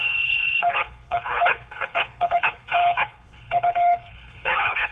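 Radio tones and noise over an amateur radio repeater channel: a steady high beep for about half a second, then a string of short beeps of varying length at one lower pitch, broken up by brief crackling bursts from transmitters keying on and off.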